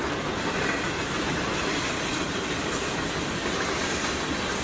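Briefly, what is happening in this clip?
Freight train cars rolling steadily past, wheels clattering on the rails.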